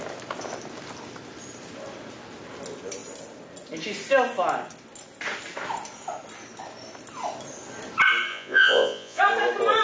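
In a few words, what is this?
dog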